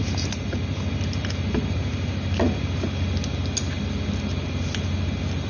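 Scattered small clicks and taps as a phone battery's protection-board flex is pried off and handled on a workbench, the sharpest about two and a half seconds in, over a steady low hum.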